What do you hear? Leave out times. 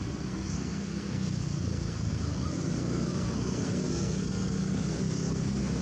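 Steady low mechanical hum, like a motor or distant traffic, under an even hiss.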